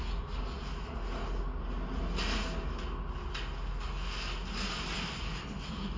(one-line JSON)
{"title": "Margirio g., Ringaudai, Lithuania - Metal plate fence", "date": "2021-04-15 19:00:00", "description": "A four contact microphone recording of a brand new metal plate fence. Sounds of traffic resonate throughout the fence, as well as some tree branches brushing against it randomly. Recorded with ZOOM H5.", "latitude": "54.89", "longitude": "23.81", "altitude": "82", "timezone": "Europe/Vilnius"}